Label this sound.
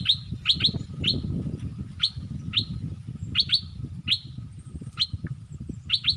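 bulbul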